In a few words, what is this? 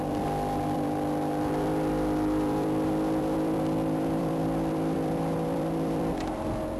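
boat motor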